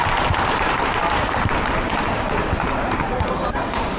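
Badminton rally: the shuttlecock struck back and forth by rackets, four sharp hits about a second apart, over arena crowd noise.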